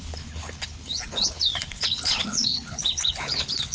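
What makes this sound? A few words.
birds and insects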